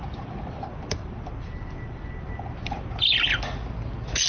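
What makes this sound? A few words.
budgerigar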